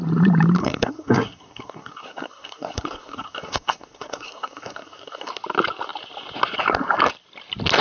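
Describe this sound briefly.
Swimming-pool water heard from underwater: muffled gurgling, bubbling and water movement.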